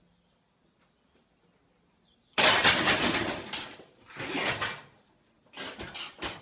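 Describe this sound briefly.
Eleiko rubber bumper plates sliding off a tipping barbell and crashing onto the gym floor.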